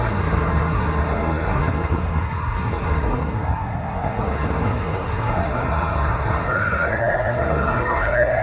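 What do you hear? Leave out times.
Fire trucks' mechanical sirens winding up and coasting down in long falling wails, several overlapping.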